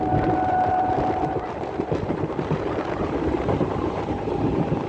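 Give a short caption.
Diesel electric multiple unit (DEMU) train running at speed, heard from an open door.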